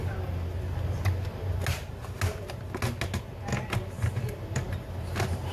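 Plastic clips of an Asus ROG Strix G laptop's bottom cover snapping as the cover is worked by hand: a series of sharp clicks, about seven spread irregularly, the loudest about two seconds in.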